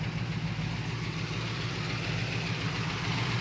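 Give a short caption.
Chevrolet 350 small-block V8 with headers and dual exhaust idling steadily.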